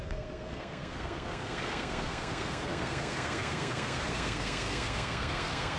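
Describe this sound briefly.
Toyota Hilux towing a caravan through a muddy bog hole.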